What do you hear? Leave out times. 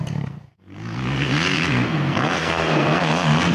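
Motocross dirt bike engine revving up and dropping back over and over as the bike is ridden over jumps and corners.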